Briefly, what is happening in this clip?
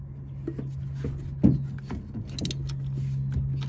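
Ratchet wrench tightening a new spark plug, sharp clicks at irregular intervals. A steady low hum runs underneath.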